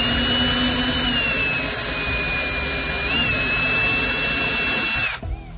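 Electric drill with a number 51 bit boring a shallow pilot hole into a die-cast metal screw post, running as a steady high whine that wavers slightly in pitch under light pressure. It stops abruptly about five seconds in.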